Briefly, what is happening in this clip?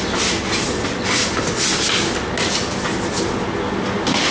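Paper rustling as a greeting card and its envelope are handled: a series of short, faint crinkles and rustles.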